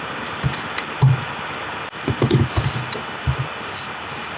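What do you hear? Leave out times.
Typing on a computer keyboard: quick runs of key clicks in several short bursts with pauses between them.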